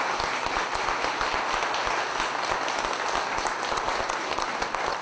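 A congregation applauding: many hands clapping in a steady, loud round of applause.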